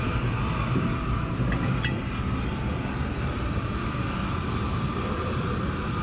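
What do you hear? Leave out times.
Ship's machinery running on deck: a steady, loud, low drone with no change through the stretch.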